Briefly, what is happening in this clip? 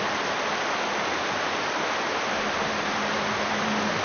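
Steady, even sound of a fast mountain stream running over boulders.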